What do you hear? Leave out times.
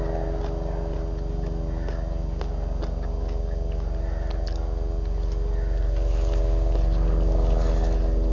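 A steady low hum with even tones beneath it, slowly growing louder.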